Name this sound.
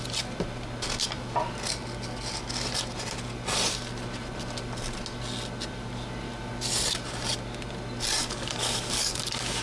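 parchment paper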